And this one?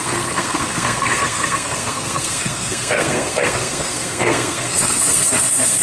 Sound effects > Animals
Water Birds - Aviary Ambience; Stream, Lesser Flamingos, Waldrapp Ibis Wing Flaps
Recorded with an LG Stylus 2022 at Chehaw Animal Park on January 13. I recorded red-ruffed lemurs the same day. Waldrapp ibis wing flapping at 0:22 timestamp.
aviary, bird, birds, flamingo, flap, ibis, lesser-flamingo, northern-bald-ibis, stream, wing, zoo